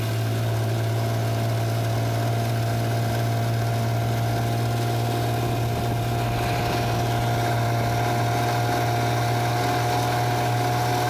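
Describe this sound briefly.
1951 Evinrude Fleetwin 7.5 hp two-cylinder two-stroke outboard motor running under way.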